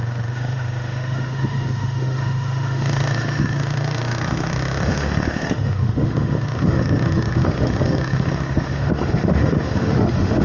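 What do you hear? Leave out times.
Motorcycle engine running steadily at low speed while riding.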